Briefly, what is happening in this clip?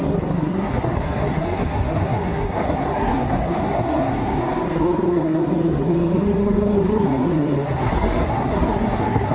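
Heavy wind and road rumble on an exterior car-mounted camera as a Corvette's V8 drives a winding road. The engine note rises in pitch a few times under acceleration, each rise breaking off sharply at a shift or lift.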